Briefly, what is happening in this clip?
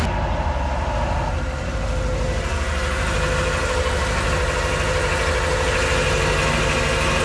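Crusader marine inboard engine started cold.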